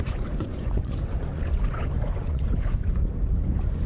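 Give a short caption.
Steady low rumble of wind and sea water around a small wooden dugout canoe on open water, with scattered small knocks and clicks from handling fishing line in the boat.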